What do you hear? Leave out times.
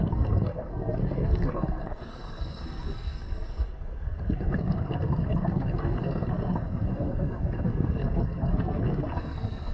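Underwater audio of scuba diving, heard through a camera housing.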